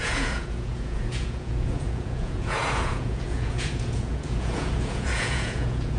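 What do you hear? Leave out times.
A woman breathing hard with the effort of holding a plank with alternating arm reaches.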